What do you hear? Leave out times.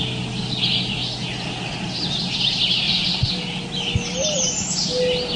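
Many birds chirping and twittering together.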